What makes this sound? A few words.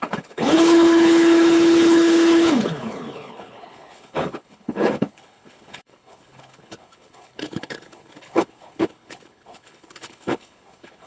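power tool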